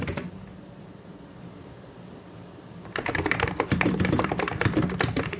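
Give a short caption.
Typing on a mechanical keyboard with Korean-legend keycaps.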